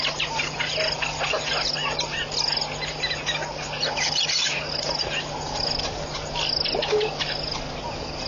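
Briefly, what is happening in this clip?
Natural outdoor ambience of insects, cricket-like, chirping in a steady high-pitched pulse, with scattered short bird chirps and clicks.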